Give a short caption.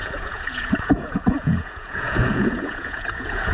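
Water sloshing and gurgling around a GoPro in its waterproof housing, which muffles it.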